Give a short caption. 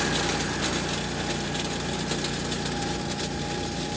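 Small-engine reciprocating core aerator with camshaft-driven tines, running as it is pushed across dry ground.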